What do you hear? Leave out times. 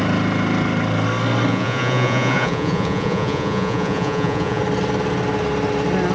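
Catalina 27 sailboat's auxiliary engine running in reverse while backing out of a slip.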